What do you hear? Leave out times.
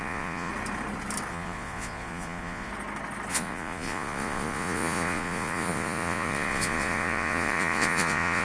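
Car engine running and tyre noise on a sandy dirt street, heard from inside the cab, with a few sharp knocks and rattles from bumps.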